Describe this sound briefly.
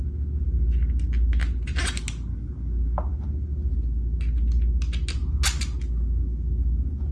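Hard plastic gearbox housing and small metal screws clicking and rattling in the hands as the gearbox of an Axial RBX10 Ryft RC rock bouncer is fitted together, in scattered clusters over a steady low hum.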